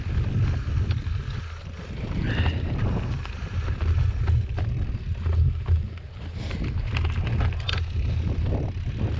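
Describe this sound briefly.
Wind buffeting the camera microphone as a mountain bike rides fast down a dirt forest trail, with the bike rattling and clattering over roots and bumps.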